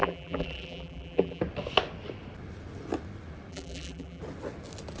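Hands handling a cardboard gift box, with a series of light knocks and taps as it is moved and set down. About four seconds in there is a brief rustling swish as the satin ribbon is pulled loose.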